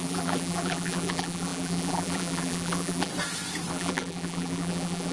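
Chicken curry sizzling in a kadai on a gas burner while a steel ladle stirs it, scraping and clinking against the pan a few times. A steady low hum runs underneath.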